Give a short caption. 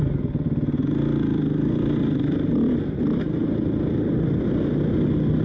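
Enduro dirt bike's engine running at low revs over rough ground, its pitch rising and falling with the throttle.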